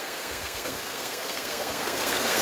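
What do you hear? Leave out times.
Wind-driven rain sweeping over trees and a field.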